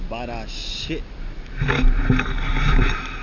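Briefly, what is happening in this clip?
Indistinct, distant shouting voices in several short bursts, with quieter noise between them.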